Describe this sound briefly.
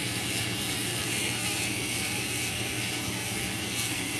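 Battery-powered pen-type electric facial hair trimmer buzzing steadily as it is moved in small circles over the eyebrow and upper lip.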